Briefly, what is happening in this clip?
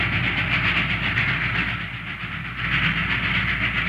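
Steam locomotive in a railyard.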